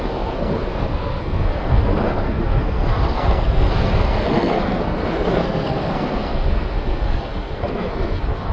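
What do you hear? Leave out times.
Sea waves washing against shore rocks, with wind buffeting the microphone in a steady low rumble.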